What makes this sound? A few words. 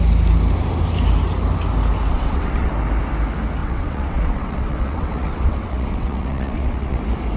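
vehicle engine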